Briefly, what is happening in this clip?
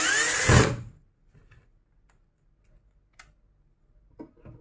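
Cordless drill-driver running in two short bursts, its motor whine rising as it spins up, driving screws back into the metal frame of a cold spark machine.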